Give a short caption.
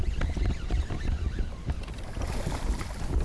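A kayak moving through shallow swamp water: irregular knocks, clicks and scrapes from the hull and gear.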